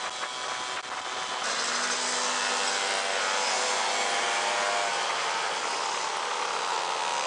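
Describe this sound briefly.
A stream of small two-stroke moped engines buzzing as riders pass one after another, with each engine's pitch gliding up and down as it goes by.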